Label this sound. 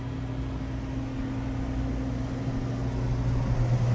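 air conditioner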